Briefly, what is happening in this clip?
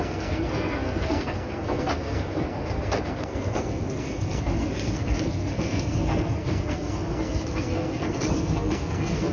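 Narrow-gauge train rolling slowly on jointed track: a continuous wheel-and-rail rumble with irregular clicks as the wheels cross the rail joints.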